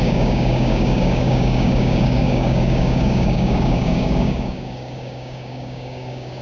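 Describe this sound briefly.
Piston engine of a small single-engine high-wing plane running steadily, heard from inside the cabin as a loud drone.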